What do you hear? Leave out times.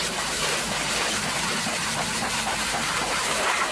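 Pressure washer lance spraying a jet of water onto a truck's metal toolbox, a steady hiss of spray over a steady low hum.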